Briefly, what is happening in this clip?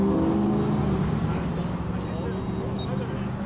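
Passing road traffic: car engines running and driving by.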